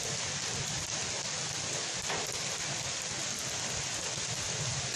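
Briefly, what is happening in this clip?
Light rain falling: a steady soft hiss with scattered drops ticking now and then.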